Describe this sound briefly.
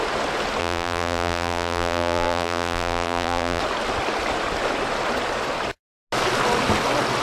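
Steady rushing and splashing of shallow, fast-flowing river water.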